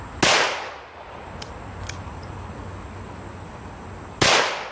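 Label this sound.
revolver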